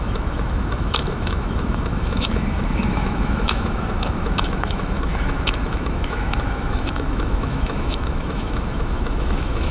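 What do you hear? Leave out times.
A person moving about on leaf-covered forest ground.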